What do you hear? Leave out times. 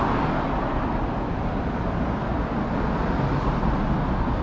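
Road traffic on a busy city street: engines running low and steady.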